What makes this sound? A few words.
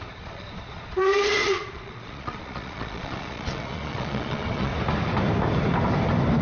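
steam locomotive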